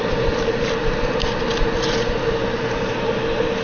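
A knife cutting through the skin and flesh of a swordfish, with soft scraping and slicing sounds and a few small clicks. A steady hum of machinery runs underneath.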